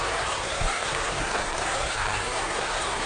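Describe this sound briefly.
Forest stream flowing: a steady rush of running water.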